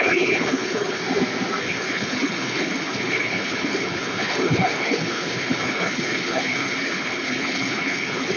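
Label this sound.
machine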